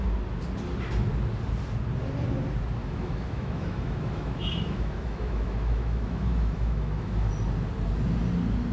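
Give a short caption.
Steady low background rumble.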